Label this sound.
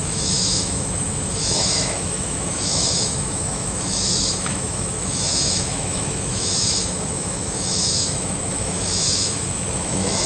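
insects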